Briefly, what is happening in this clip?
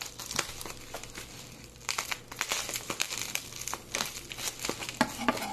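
Plastic packaging and bubble wrap crinkling and rustling as hands work it open, with many small irregular crackles and a few louder handling bursts.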